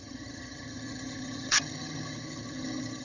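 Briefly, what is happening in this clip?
Quad bike engine running at low speed, its pitch rising and falling as the throttle is opened and eased. A few sharp knocks cut through.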